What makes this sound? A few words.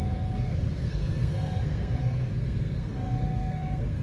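level crossing bell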